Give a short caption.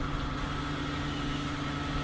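A steady low mechanical hum, like an engine or motor running at idle.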